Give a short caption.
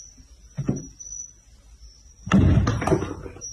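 Siamese cat meowing.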